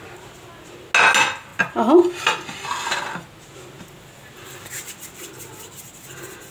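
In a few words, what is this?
plate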